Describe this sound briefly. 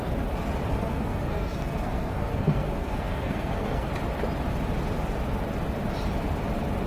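Steady room noise, a low rumble with hiss, with a few faint clicks.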